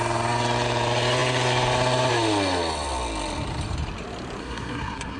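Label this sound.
motorcycle engine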